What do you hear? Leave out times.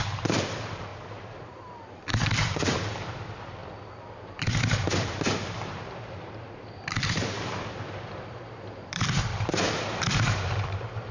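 Aerial fireworks display.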